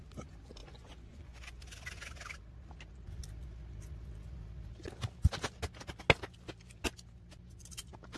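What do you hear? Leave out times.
Campfire crackling, with irregular sharp pops.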